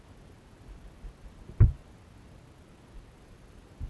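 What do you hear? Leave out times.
Underwater sound picked up through a GoPro Hero3's waterproof housing: a faint steady hiss with scattered dull knocks on the housing and the wire trap.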